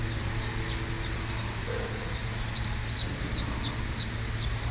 Hsing Tian Kong - In the hall of the temple
In the hall of the temple, The sound of the fan, Birds, Sony PCM D50 + Soundman OKM II
台北市 (Taipei City), 中華民國, 22 June 2012, ~07:00